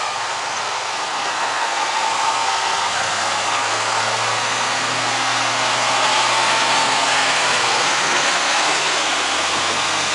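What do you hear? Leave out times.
Diesel railcar running on the rails, heard from an open-air deck.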